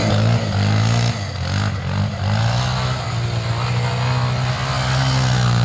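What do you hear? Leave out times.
ATV (quad bike) engine revving up and down again and again as the quad is driven and spun around on snow.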